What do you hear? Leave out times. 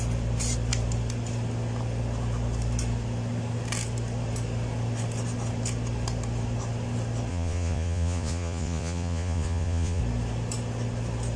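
Table knife slicing slowly through a soft rice-flour serabi pancake, the blade scraping and tapping now and then on the ceramic plate beneath, in scattered faint scrapes and clicks. A steady low hum runs underneath.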